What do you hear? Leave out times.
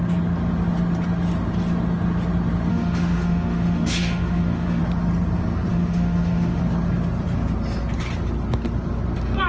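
Puyuma Express TEMU2000 tilting train.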